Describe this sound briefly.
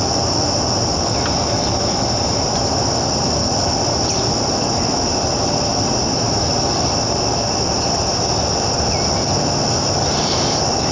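Steady high-pitched chorus of insects, likely crickets.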